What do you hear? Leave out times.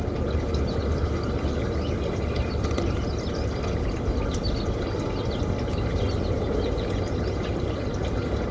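Steady trickle of a small tiered garden fountain over a low hum.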